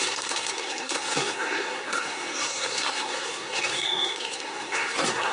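Plastic knocks and clicks from a John Deere tractor cab's armrest console being handled, with one sharp clack about four and a half seconds in as the console lid is unlatched. Voices murmur in the background.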